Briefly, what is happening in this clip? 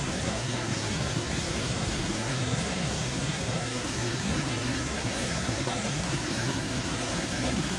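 Steady rumble and hiss of a Central Link light rail train running, heard from inside the car.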